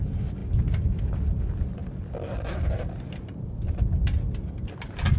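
Wind buffeting the microphone as a gusty low rumble, with scattered light clicks and a brief rustle from gear being handled on rock.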